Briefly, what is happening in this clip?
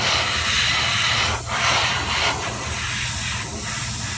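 Iwata airbrush spraying paint: a steady hiss of air that swells and fades as the trigger is worked.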